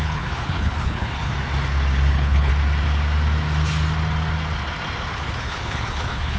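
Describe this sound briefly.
Heavy truck engine pulling away and accelerating through several gears, its pitch climbing and dropping back at each shift.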